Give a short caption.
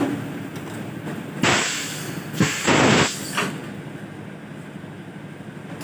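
Semi-automatic PET bottle blow moulding machine at work.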